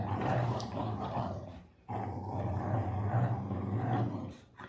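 Boxer dogs growling while tugging on a rope toy in play: two long, low growls with a short break about two seconds in.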